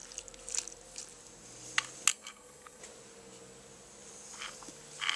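Spaghetti sauce sizzling faintly in a small camp cook pot heated over a sterno can, with a couple of light clicks about one and a half seconds in and a short noise near the end.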